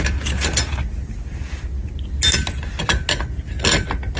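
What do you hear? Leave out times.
Clutch plates and other small steel parts of a ZF 8HP55 automatic transmission clinking and clicking as they are handled and stacked during a clutch pack rebuild.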